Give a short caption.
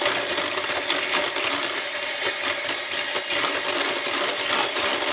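Electric hand mixer running at high speed, whisking egg yolks in a glass bowl, with scattered clicks of the beaters.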